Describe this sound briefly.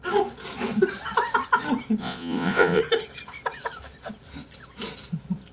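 A man laughing hard in repeated fits.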